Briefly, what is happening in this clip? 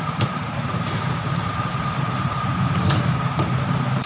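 Scattered metallic clicks and knocks of a hex key and hand tools against the metal housing of a heavy air impact wrench during disassembly.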